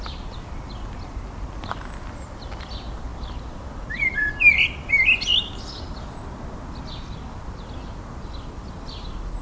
flintsbach, evening bird - flintsbach, evening bird, bicycle passing
recorded june 6, 2008. - project: "hasenbrot - a private sound diary"